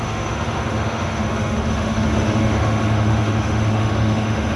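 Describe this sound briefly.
Volvo FM 300 garbage truck's diesel engine idling with a steady low hum. It grows louder for a while.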